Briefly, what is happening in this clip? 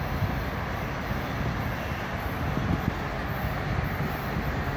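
A distant Brightline passenger train with its diesel-electric locomotive running along the track: a steady low rumble under a constant haze of background noise.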